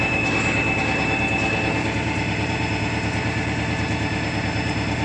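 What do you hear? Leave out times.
Edge milling machine running with its milling head tilted for lower-edge beveling.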